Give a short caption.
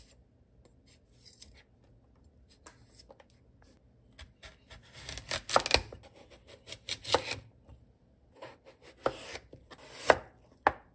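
Kitchen knife cutting a Korean radish on a plastic cutting board: a few scattered knocks of the blade striking the board.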